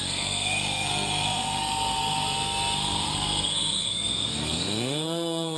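Quadcopter's electric brushless motors and propellers spinning up from a standstill into a steady whine. About four and a half seconds in, the pitch rises to a higher steady tone as the throttle is raised for takeoff.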